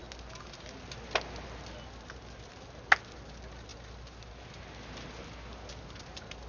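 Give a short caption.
A large wooden boat burning in a bonfire.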